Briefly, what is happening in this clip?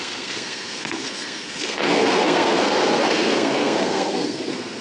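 Car driving along a road: steady road and wind noise.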